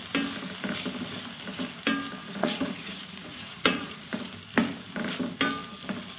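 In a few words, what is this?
stir-frying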